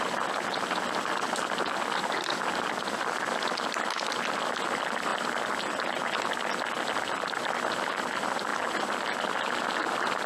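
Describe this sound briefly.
Seafood hotpot boiling: a steady, dense bubbling, with a few sharp clicks of metal tongs.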